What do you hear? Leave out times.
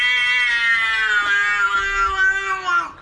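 Domestic cat giving three long, drawn-out meows.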